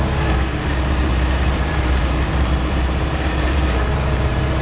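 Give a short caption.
Ursus tractor's diesel engine running steadily under load as it pulls a tillage cultivator, heard from inside the cab.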